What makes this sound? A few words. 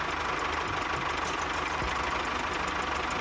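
tractor motor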